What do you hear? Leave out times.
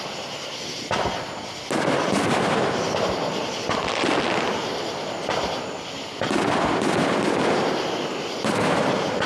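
Aerial firework shells bursting in a steady string of sharp booms, each trailing off in a fading echo.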